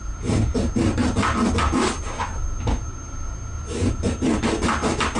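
Kitchen knife sawing through a large brinjal (eggplant), cutting thick round slices: two bouts of quick rasping strokes with a short pause between, and a single click in the pause.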